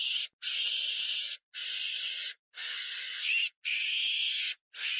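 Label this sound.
mongoose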